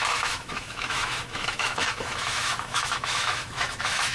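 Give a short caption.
A spar being slid through the cored channel of a foamboard wing, with irregular scraping and rustling of the foam and its paper skin as the wing is handled.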